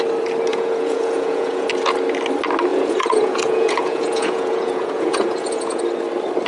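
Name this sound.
hum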